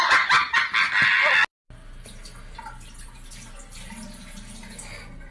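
Loud, rapid bursts of honking laughter that cut off suddenly after about a second and a half, leaving faint room noise with a low hum.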